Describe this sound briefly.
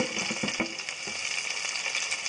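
Venison burgers sizzling in a skillet on a hot stove: a steady frying hiss with small spitting crackles throughout.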